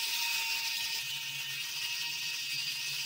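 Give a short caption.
Steady whir of a small motor-driven tool with a high hiss and a thin steady whine.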